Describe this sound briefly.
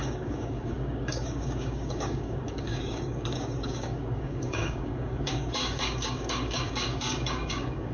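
Metal spoon clinking and scraping against a metal mesh strainer and the pot as washed rice is knocked out into the pot.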